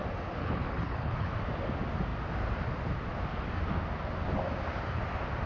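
Wind buffeting the microphone: a steady, fluctuating low rumble with no distinct events.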